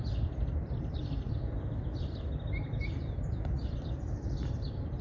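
Outdoor ambience: a steady low rumble with small birds chirping and twittering throughout.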